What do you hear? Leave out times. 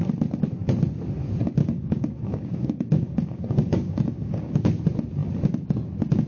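Fireworks display in a dense barrage: many sharp cracks and bangs in quick succession over a continuous low rumble of shells bursting.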